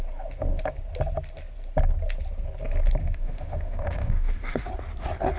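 Underwater noise picked up through a speargun-mounted camera's housing: a steady low rumble of water moving past as the spearfisher swims up towards the surface. Several sharp knocks and clicks come from the gun and shooting line being handled.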